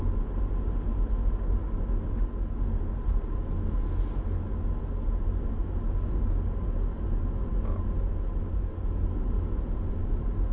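VW Caddy driving at steady speed, heard from inside the cabin: an even, low rumble of engine and tyre road noise.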